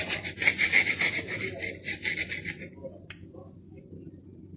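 A garlic clove grated on a small metal hand grater: quick, even rasping strokes that stop about two and a half seconds in, followed by a couple of faint taps.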